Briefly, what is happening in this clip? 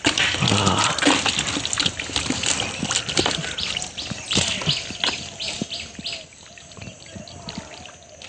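Hands squelching and splashing in soft mud and shallow water as they grope for fish.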